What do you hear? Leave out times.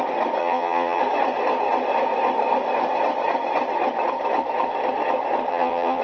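Sound-decoder recording of a Class 37's English Electric V12 diesel idling, played through the model locomotive's small speaker.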